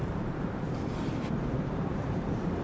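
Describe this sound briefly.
Steady street traffic noise.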